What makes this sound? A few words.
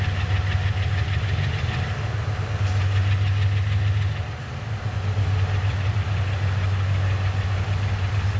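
diesel locomotive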